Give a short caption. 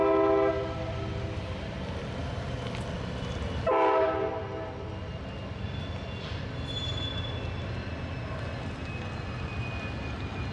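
Amtrak Auto Train's diesel locomotive horn sounding two long chord blasts and one short one, over the steady rumble of the approaching train.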